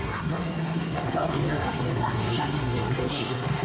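People talking over the steady low hum of a motorcycle engine running. A brief high-pitched beep sounds about three seconds in.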